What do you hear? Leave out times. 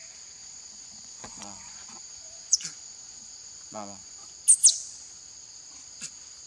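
A steady, high-pitched insect drone, with a few short calls over it and several sharp, high, falling chirps.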